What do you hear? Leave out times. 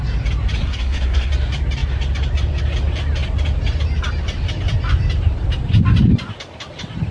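Birds in a tree chattering and squabbling, many quick high calls overlapping without a break, over a low rumble.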